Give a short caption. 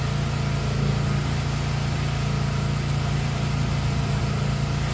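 A steady engine drone at constant speed, unchanging throughout.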